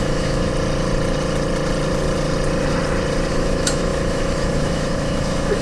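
A steady machine hum, a constant mid-pitched tone over a low rumble, with a faint click about four seconds in.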